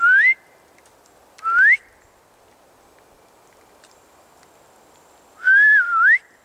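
Three short, loud rising whistles. The third wavers down and up before it rises.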